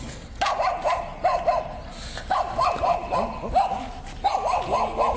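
Pit bull whining and yipping in quick short high notes, several a second.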